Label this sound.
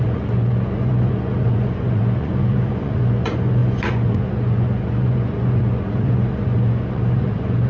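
ice cream machine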